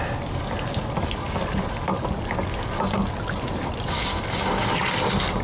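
Water from a hose-fed pressure wand spraying inside a Suburban RV water heater tank to flush out mineral deposits. It trickles and splashes faintly, with a few light clicks, and the hiss of the spray grows louder about three and a half seconds in.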